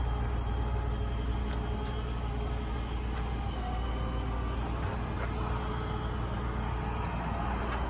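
Truck engine running steadily under the hydraulic load of a Versalift VST-50 aerial lift, with a whine from the hydraulic system that holds several steady tones while the boom is operated. Near the end the whine's pitch bends up and back down as the boom's motion changes.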